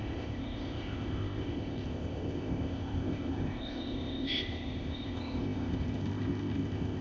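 Steady low rumble of distant city traffic, with one short higher-pitched sound a little past halfway through.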